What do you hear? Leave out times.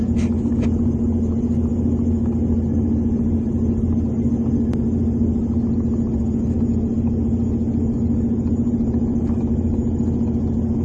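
Steady electrical hum with a strong low pitched tone, unchanging throughout.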